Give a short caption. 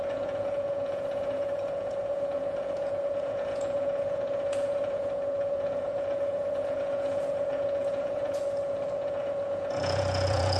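Milling machine running with a steady hum while cutting the teeth of a steel pinion gear under a dividing head.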